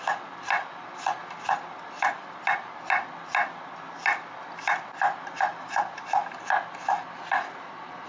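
Chef's knife slicing garlic cloves on a wooden cutting board. The blade knocks on the board in a steady run of about seventeen strokes, roughly two a second, quickening a little in the second half.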